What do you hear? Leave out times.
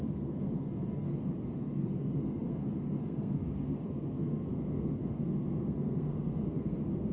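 Steady cabin rumble of an Airbus A320 taxiing, its wing-mounted jet engines at low taxi power, heard from inside the cabin.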